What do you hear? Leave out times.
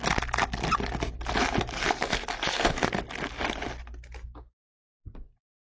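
Foil wrapper of a baseball card pack being torn open and crinkled.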